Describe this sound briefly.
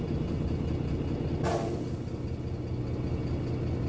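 Cummins ISBe 270B six-cylinder diesel of a NefAZ 5299 city bus idling steadily while the bus stands at a stop, heard from inside the passenger cabin.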